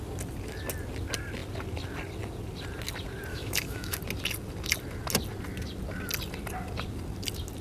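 A person chewing grilled sausage close to the microphone: wet smacking and sharp mouth clicks, irregular, with a few louder ones about four to five and a half seconds in.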